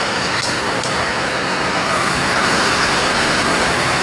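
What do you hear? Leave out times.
Wood fire burning in an old cast-iron woodstove with its door open.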